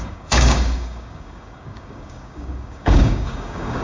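A Toyota Camry's trunk lid slammed shut with a sharp thud, then a second, slightly quieter car-body thud about two and a half seconds later.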